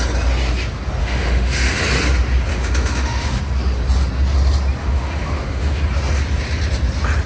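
Tank cars of a Union Pacific manifest freight train rolling past at close range: a steady low rumble of wheels on rail with scattered clicks.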